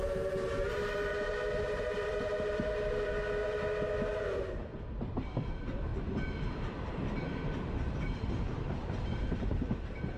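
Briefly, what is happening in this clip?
Little River Railroad #110, a 4-6-2 steam locomotive, sounding its chime whistle in three blasts.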